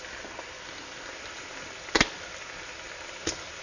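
Beef mince sizzling steadily as it fries in a hot pan, with a few sharp clicks: a double one about two seconds in and single ones near the end.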